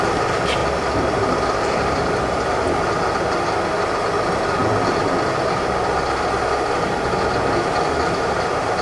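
Drake CNC thread grinder running steadily: an even machine hum and hiss with a faint high whine, holding the same pitch and level throughout.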